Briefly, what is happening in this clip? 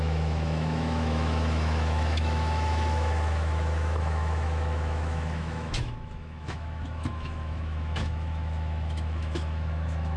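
Massey Ferguson tractor's diesel engine running steadily under load while ploughing, a low even hum.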